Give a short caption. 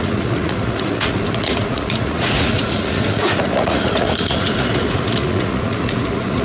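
Cardboard box being handled: scattered small clicks, scrapes and a few sharper knocks as the tape is slit with a utility knife and the box is turned over, over a steady low hum.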